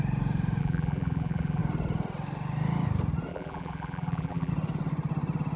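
Motorcycle engine running under way as the bike rides off. The engine note eases briefly around three and a half seconds in, then picks up again.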